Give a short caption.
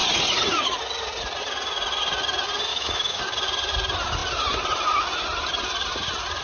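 A large-scale 6x6 RC crawler driving over a woodland trail, its motor and geared drivetrain whining in pitches that rise and fall with the throttle.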